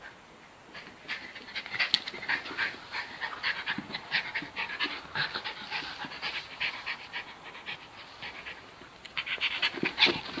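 A small dog panting rapidly in quick, short breaths, several a second. The breathing gets faster and louder near the end.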